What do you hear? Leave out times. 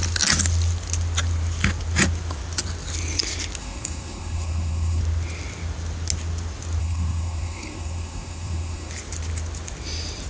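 A folding knife blade scraping at resin-soaked lodgepole pine fatwood, with a few sharp clicks and taps.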